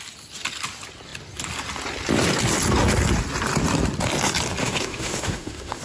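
Dry leaf litter rustling and crackling as gloved hands work the forest floor around a mushroom, with a few small clicks. The rustle is loudest for about a second starting near two and a half seconds in.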